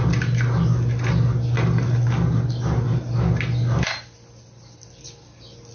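Soft clicks and rustles of pieces lifted from a plastic container and dropped onto a bamboo rack in a clay pot, over a steady low hum that cuts off suddenly about three and a half seconds in.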